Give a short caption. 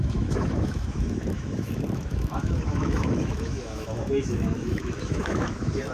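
Wind buffeting the microphone aboard a boat at sea, with water moving against the hull.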